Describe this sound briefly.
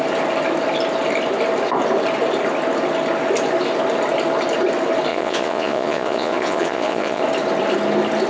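Steady hum and hiss with one constant tone, like a running fan or appliance, broken by a few short sharp clicks.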